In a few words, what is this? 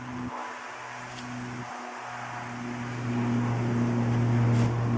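engine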